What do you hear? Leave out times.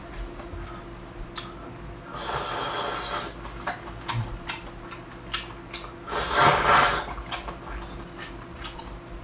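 Jjamppong noodles and broth being slurped and chewed: five loud slurps.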